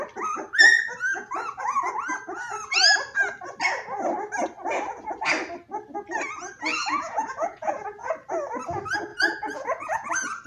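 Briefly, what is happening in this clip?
A litter of young puppies yipping, whining and growling over one another in a steady chorus of short calls.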